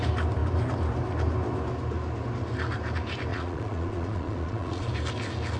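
Manual toothbrush scrubbing teeth: quick, scratchy back-and-forth strokes that come in clusters and get busier in the last second or so, over a steady low hum.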